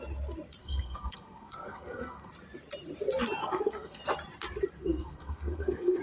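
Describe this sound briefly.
Doves cooing over and over in the background, with scattered sharp clicks and crackles.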